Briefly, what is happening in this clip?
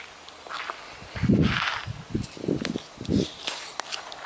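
Footsteps on dry grass and dirt. A few soft steps come first.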